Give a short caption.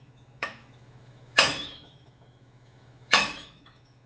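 Hammer blows driving the gland of a John Deere hydraulic cylinder down the piston rod toward the barrel.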